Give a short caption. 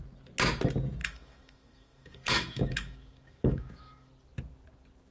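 Hand staple gun firing staples through wire mesh into a wooden frame.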